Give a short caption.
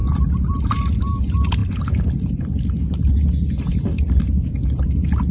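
Many catfish thrashing in a shallow muddy puddle, a continuous irregular patter of small wet splashes and slaps of water and mud, over a steady low rumble.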